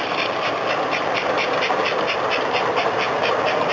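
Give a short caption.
S gauge model PRR M-1 4-8-2 steam locomotive, built on an American Flyer K-5 boiler, running steadily with its freight cars rolling on the track.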